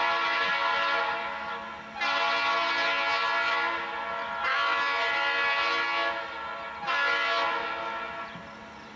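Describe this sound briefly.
Union Pacific diesel locomotive's air horn sounding a series of blasts, a chord of several steady tones.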